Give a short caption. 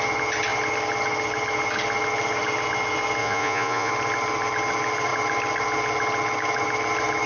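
A small electric motor runs with a steady whine.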